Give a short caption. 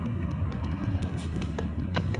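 Light, irregular clicks and taps of a plastic car door trim panel being handled and pressed into place against the door, over a steady low background hum.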